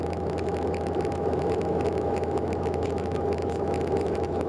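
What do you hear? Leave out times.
Steady cabin drone of a Bombardier Dash 8-Q400 turboprop on approach, its six-bladed propellers giving a constant low hum with a steady higher tone above it.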